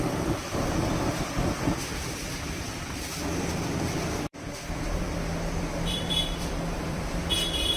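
Busy street traffic noise. It cuts out for an instant about halfway through, then comes back with a steady low drone and two short high-pitched beeps.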